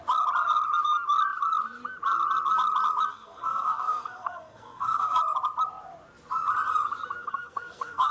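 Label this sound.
zebra dove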